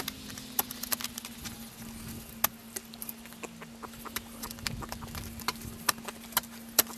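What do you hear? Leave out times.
Shovel digging a post hole in soil: irregular sharp crunches and scrapes as the blade cuts into the earth and lifts it, with a steady low hum underneath.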